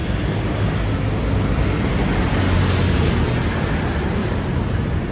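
Steady street traffic noise, swelling as a vehicle passes about two and a half seconds in.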